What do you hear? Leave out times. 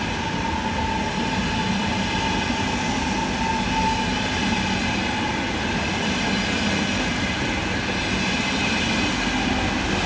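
ETR 485 Frecciargento electric high-speed train pulling out and running past at close range.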